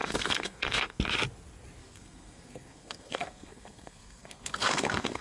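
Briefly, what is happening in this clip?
Handling noises in a small boat: rustling and scraping in two spells, with a few sharp knocks.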